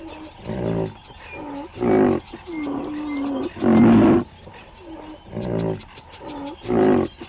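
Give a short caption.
A series of animal calls.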